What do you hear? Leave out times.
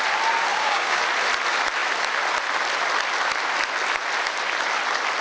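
Large audience applauding.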